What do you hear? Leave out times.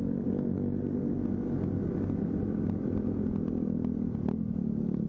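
Yamaha Nmax 155 scooter's single-cylinder engine running steadily at riding speed.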